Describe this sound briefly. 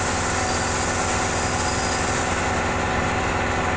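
Steady motor hum at a motorbike tyre-changing machine.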